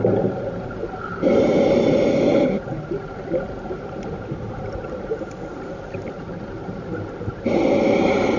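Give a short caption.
Scuba diver breathing through a demand regulator underwater: short hissing inhales through the regulator alternate with longer, louder rumbles of exhaled bubbles, about four slow breaths.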